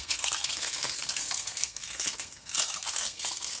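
Aluminium foil crinkling and crackling as it is folded and wrapped around a fingertip, with a short lull just past the middle.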